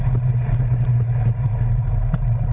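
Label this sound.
UTV engine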